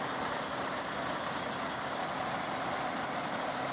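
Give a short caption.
Caterpillar D5 diesel crawler tractor's engine running steadily as it tows a Holt combine harvester at walking pace.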